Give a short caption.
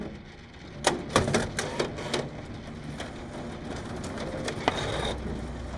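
Photocopier making a run of copies: a steady mechanical whir.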